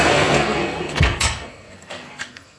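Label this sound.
wood lathe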